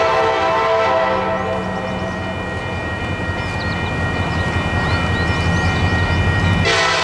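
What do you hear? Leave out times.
Approaching diesel locomotive sounding its multi-chime air horn in two long blasts.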